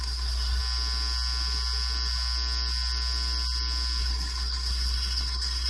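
Steady electrical buzz: a strong low hum under a thin high whine, stopping abruptly near the end.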